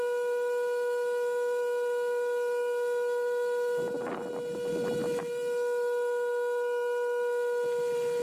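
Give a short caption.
The small electric motor of a miniature DIY tractor's mesh drum fan running with a steady high whine, with a few short rushing swells.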